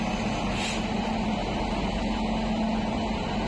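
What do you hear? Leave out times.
A train running by with steady loud running noise.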